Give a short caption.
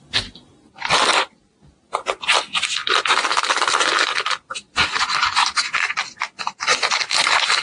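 Hands handling modelling clay and its plastic tools: scattered clicks and taps, with long stretches of rough tearing-like noise.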